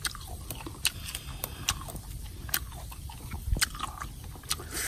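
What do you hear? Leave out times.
A big spider being pulled apart and eaten.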